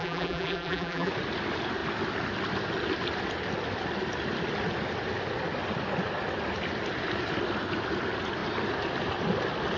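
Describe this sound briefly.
Shallow glacier-runoff stream running steadily over a cobble bed, an even rushing of water with no let-up.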